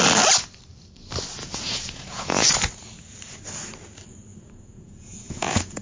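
Handling noise: short rubbing and scraping noises as a phone is moved against clothing. There is a loud burst at the start, a shorter one about two and a half seconds in, another just before the end, and faint scuffs in between.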